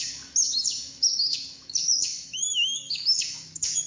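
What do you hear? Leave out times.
Several songbirds chirping and whistling together in a busy chorus, with sliding whistled notes and quick downward-sweeping calls overlapping, over a faint steady low hum.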